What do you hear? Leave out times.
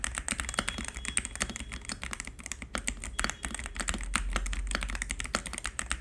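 Continuous fast typing on a Xinmeng X87 gasket-mounted mechanical keyboard fitted with Outemu Yellow switches: a dense, unbroken stream of key clacks.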